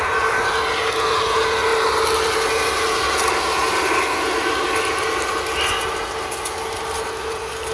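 G-scale model freight train rolling past: a USA Trains NW2 diesel switcher and calf unit pulling Aristocraft two-bay coal hoppers. There is a steady hum and a rolling rumble, and from about two and a half seconds in, light clicks from the wheels on the track.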